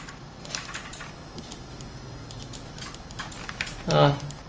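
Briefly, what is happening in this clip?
Computer keyboard and mouse clicking in short, irregular clusters of sharp clicks.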